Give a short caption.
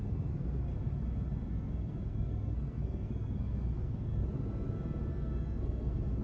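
Tour helicopter's engine and rotor running, heard from inside the cabin as a loud, steady low rumble.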